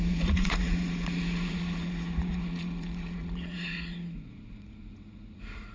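Towboat engine drone with water rushing past a wakeboard. A loud sharp thump comes about half a second in as the board hits the water, and a splash a little before four seconds as the rider falls. The drone then drops to a lower pitch as the boat throttles back.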